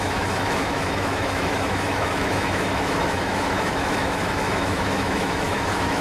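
Diesel engine of a Hastings diesel-electric multiple unit (unit 1001) running steadily while the train stands, a constant low drone. The sound cuts off suddenly near the end.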